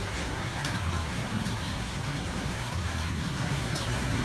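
Steady low rumble and hiss of street traffic, with a couple of faint light clicks, about half a second in and again about three and a half seconds in.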